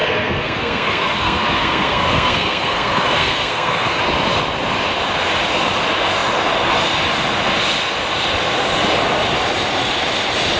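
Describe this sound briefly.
Embraer E190 twin-jet's turbofan engines running at taxi power as the airliner taxies close past, a steady jet whine and rumble.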